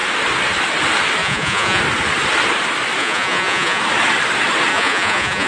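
Typhoon wind and heavy rain: a steady rushing noise, with gusts buffeting the microphone.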